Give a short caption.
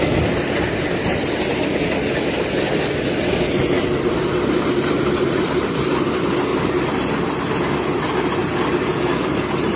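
Truck-mounted borewell drilling rig running, its engine and drilling machinery giving a steady loud drone with a constant hum.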